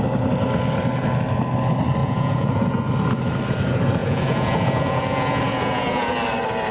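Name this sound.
powerboat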